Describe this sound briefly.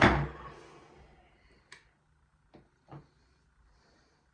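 Knocks and clicks of makeup brushes and products being handled and set down.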